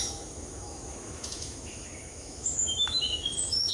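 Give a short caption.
Birds chirping and calling in short high notes, several in quick runs, over a steady low background rumble.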